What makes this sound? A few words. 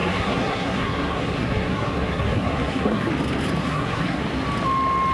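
backup alarm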